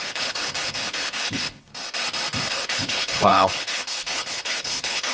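Ghost-hunting spirit box sweeping through radio stations: a steady hiss of static chopped about eight times a second, cutting out briefly about two seconds in.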